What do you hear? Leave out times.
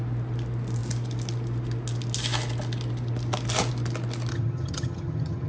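Trading-card pack and cards being handled: light crinkling and small clicks.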